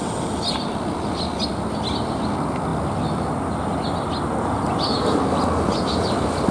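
Short, scattered chirps of small birds over a steady outdoor background noise that slowly grows louder.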